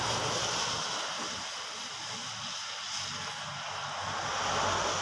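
Vehicle engine running steadily with the transmission removed, so the clutch and flywheel turn in the open. It is a test run after a new rear crankshaft oil seal, to check whether the seal still leaks.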